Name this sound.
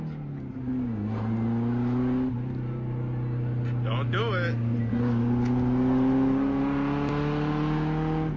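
car engine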